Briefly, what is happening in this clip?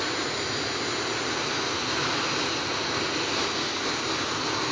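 Several BAE Hawk T1 jet trainers taxiing at low power, their Rolls-Royce Turbomeca Adour turbofans giving a steady jet whine: a held high tone over a dense rush that keeps an even level.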